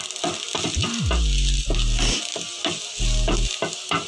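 Garlic and ginger strips sizzling in hot coconut oil in a frying pan while a wooden spatula stirs them. The spatula scrapes against the pan, and there are sharp clicks throughout, the loudest near the end.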